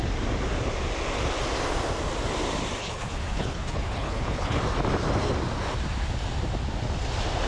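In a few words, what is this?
ocean surf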